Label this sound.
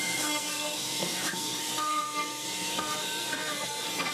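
electric motor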